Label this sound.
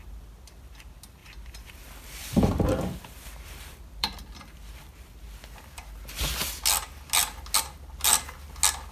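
ratchet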